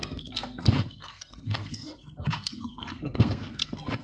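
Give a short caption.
Wet, sticky eating sounds: fingers squishing and kneading rice and pulling at spicy chicken knuckles on a banana leaf, with chewing and lip smacking in many irregular short smacks and clicks.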